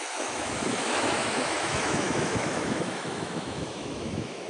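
Ocean surf washing in below, a steady rushing of breaking waves that swells around the middle. Wind buffets the microphone, adding a low rumble from about half a second in.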